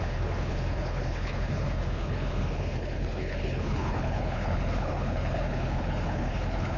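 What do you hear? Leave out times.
A heavy vehicle engine runs steadily at a low hum.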